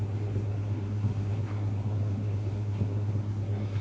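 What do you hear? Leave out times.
A steady low background hum.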